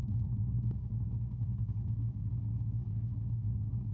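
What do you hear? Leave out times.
LS1 Camaro's 5.7-litre V8 idling with a steady low rumble.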